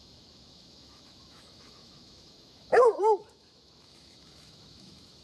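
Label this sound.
dog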